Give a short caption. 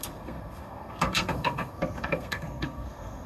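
Worm-drive hose clamp on the upper radiator hose being tightened with a screwdriver: irregular metallic clicks and scrapes, with a few sharper clicks in short runs.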